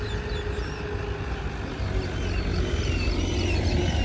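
Birds chirping over a steady low rumble, the chirps coming more often in the second half.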